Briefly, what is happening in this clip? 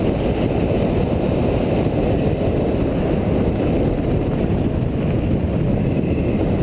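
Steady wind rumble on the camera microphone mixed with mountain bike tyres rolling over a dirt and gravel fire road on a descent.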